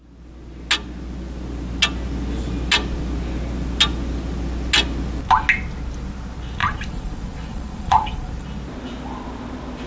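A clock ticking about once a second, five sharp ticks, over a low hum. From about halfway, water drips from a kitchen faucet in a few slow, separate plinks.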